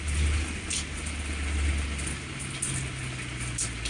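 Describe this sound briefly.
Light rain falling on a wet tiled terrace: a steady patter with scattered sharper drips, over a faint low rumble.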